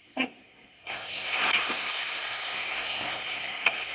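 Boiled black chickpeas (kala chana) with some of their cooking liquid hitting hot oil and masala in a steel kadhai: a sudden loud sizzle about half a second in that slowly dies down. A ladle clinks once before it, and a spatula taps the pan twice near the end.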